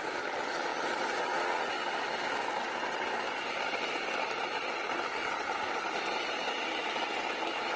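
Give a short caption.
Cordless electric chainsaw cutting a small log, with a high whine over the chain noise.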